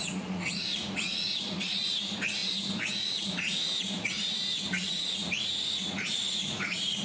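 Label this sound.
piglet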